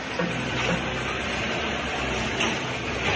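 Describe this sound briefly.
Forklift engine running steadily under load as it carries a large steel excavator bucket.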